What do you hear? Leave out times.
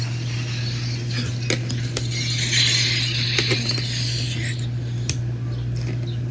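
Plastic toy figures being handled: a few light clicks and a rustle as they are moved about, over a steady low hum.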